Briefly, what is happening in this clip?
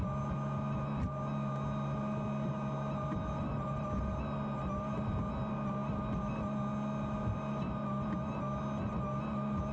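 JCB 48Z-1 mini excavator's diesel engine and hydraulics running steadily, heard from inside the cab: a constant droning hum with a higher steady whine above it.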